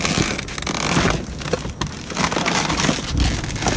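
Dumpster trash being dug through by hand: plastic lids, bags and cardboard rustling and crinkling, with many short sharp clicks and knocks.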